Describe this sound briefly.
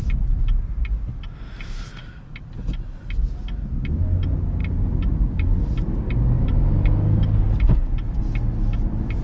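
Inside the cabin of a 2016 Cadillac ATS-V coupe: its twin-turbo V6 pulls hard several times, its note rising with each pull and breaking off for a manual gear change, over a steady low drone of tyre and road noise.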